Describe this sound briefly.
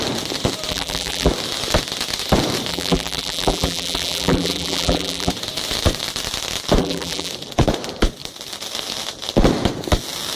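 Fireworks display going off close by.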